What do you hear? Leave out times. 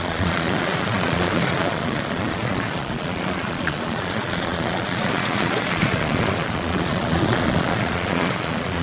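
Small waves washing up and breaking on a sandy shoreline, a steady surf wash, with some wind.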